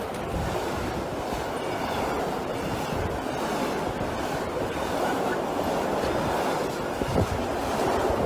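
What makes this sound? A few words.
freight train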